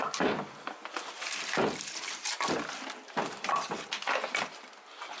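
Split firewood logs, some with birch bark, knocking and clattering against each other as they are pulled from a stacked pile and loaded into a fabric carry bag: a series of sharp wooden knocks, roughly one a second.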